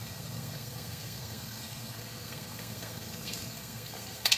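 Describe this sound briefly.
Black bean sauce bubbling and sizzling in a nonstick wok around a fried pomfret.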